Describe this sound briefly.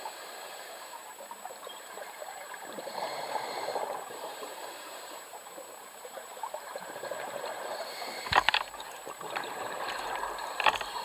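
Scuba diver breathing through a regulator underwater.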